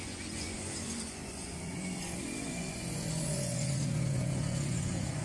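A road vehicle's engine passing close by on the street. It grows louder to a peak about four seconds in and fades near the end.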